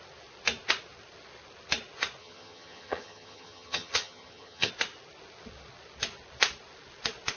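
Fuel quantity solenoids on two Bosch VP30 diesel injection pump heads clicking as they are switched on and off straight from a 12 volt battery with no load: sharp clicks in quick pairs, about one pair a second, the solenoid pulling in and letting go quickly.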